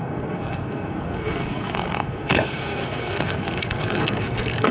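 A steady rush of background noise, with one sharp knock about two and a half seconds in and a few faint clicks after it.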